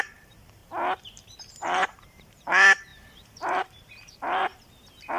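Live decoy hen mallard quacking in a steady series of seven short quacks, a little under a second apart, calling to lure a drake.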